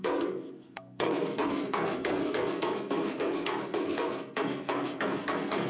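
Rapid, even hammer blows on the steel door skin of a car door, about four a second, starting about a second in with a brief pause midway, the panel ringing under the strikes.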